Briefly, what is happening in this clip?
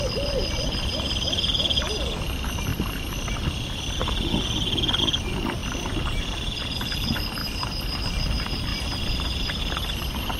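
Night insect chorus.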